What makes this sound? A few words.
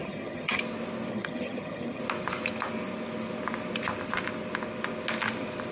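clicks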